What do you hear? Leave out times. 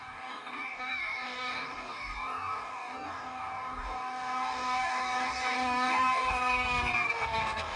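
Two-stroke snowmobile engine running at high revs as the sled carves across the snow, growing steadily louder.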